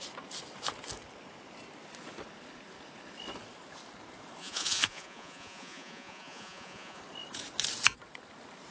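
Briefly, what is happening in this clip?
Steady rush of river water.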